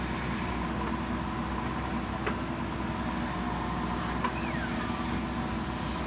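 JCB backhoe loader's diesel engine running steadily as the backhoe arm digs and lifts a bucket of soil, with a few faint clicks from the working arm.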